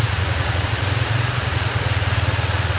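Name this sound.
rumble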